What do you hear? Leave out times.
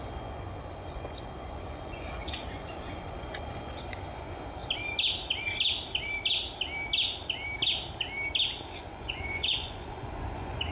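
Outdoor ambience of insects holding a steady high-pitched drone while birds call now and then.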